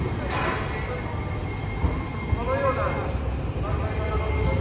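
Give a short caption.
Sapporo City Tram Type 1100 low-floor tram approaching on street track: a steady low rumble.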